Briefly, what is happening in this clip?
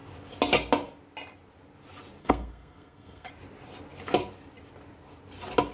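Stiff wheat-flour and jaggery dough being kneaded by hand in a stainless steel bowl.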